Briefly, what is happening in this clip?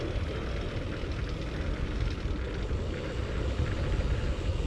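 Wind and road noise on a bike-mounted GoPro's microphone while riding along a paved street: a steady low rumble.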